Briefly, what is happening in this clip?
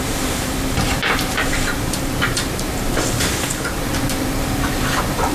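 Small clicks and taps of tools and tiny steel clock parts being handled on a workbench, coming irregularly.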